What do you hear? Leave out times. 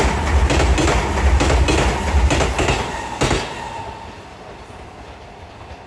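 Sotetsu Main Line electric commuter train passing close by, its wheels clacking in a steady rhythm over the rail joints under a deep rumble and a steady hum.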